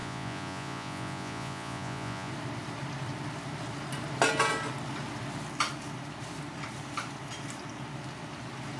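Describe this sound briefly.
Hotteok sizzling steadily in shallow oil on a flat griddle, with a few sharp clicks.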